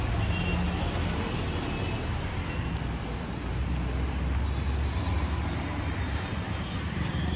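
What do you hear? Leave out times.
Road traffic.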